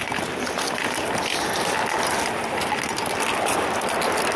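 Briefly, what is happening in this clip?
Footsteps on dry grass and fallen leaves: irregular light crunches and clicks over a steady outdoor hiss.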